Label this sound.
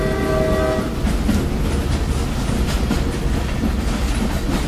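train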